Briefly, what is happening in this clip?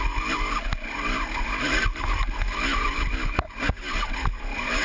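Honda CR250's two-stroke single-cylinder engine revving up and down under load on a steep, rocky hill climb.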